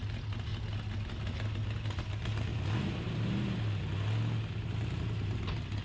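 Classic C2 Corvette Sting Ray's V8 engine rumbling at low speed as the car rolls slowly past. There is a brief rise and fall in engine pitch about halfway through.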